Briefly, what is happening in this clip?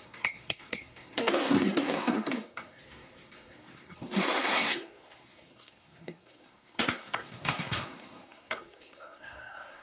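Basmati rice being stirred and scooped in a large aluminium pot of boiling water: a metal ladle clinks and scrapes against the pot.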